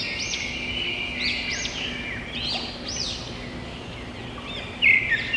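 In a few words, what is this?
bird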